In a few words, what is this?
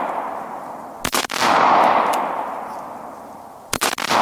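pistol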